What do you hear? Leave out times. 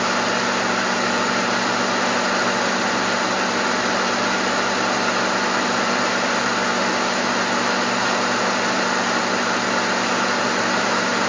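13.56 MHz solid-state Tesla coil (HFSSTC) running continuously, its flame-like arc giving a steady, faint hiss with a faint even hum in it.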